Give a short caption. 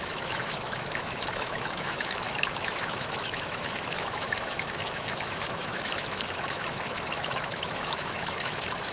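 Aquarium water trickling and splashing steadily, with fine scattered drips.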